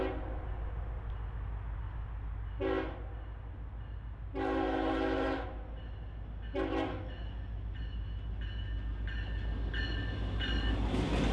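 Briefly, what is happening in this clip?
CSX diesel locomotive's air horn blowing four blasts, long, short, long, short, over the steady low rumble of the locomotive.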